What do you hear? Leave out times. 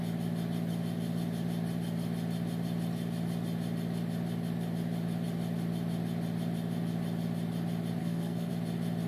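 Steady low hum, unchanging in pitch and level throughout.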